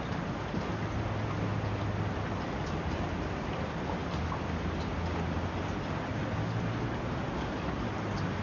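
Steady rain: an even hiss with scattered sharper drop hits.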